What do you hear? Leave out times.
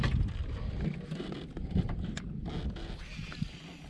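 Water sloshing against a small boat, with wind on the microphone.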